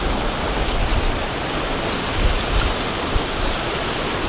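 Wind buffeting the camera's microphone: a steady rushing noise with uneven low rumbles.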